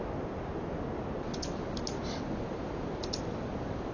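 Computer mouse clicking three times, starting about one and a half seconds in, each click a quick double tick, over a faint steady background hiss.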